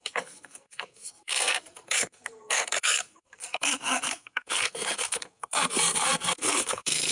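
A thin-bladed hand bow saw cuts a blank of animal horn clamped in a vise, making short rasping back-and-forth strokes at an uneven pace. Near the end a steady hum starts.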